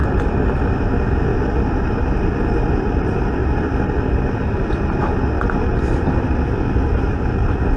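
Steady background noise, with a few faint light clicks a little before and after five and a half seconds in.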